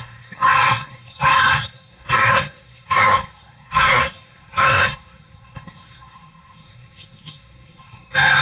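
A bird calls six times at an even pace, about a call every second, then a rooster crows once for about two seconds near the end.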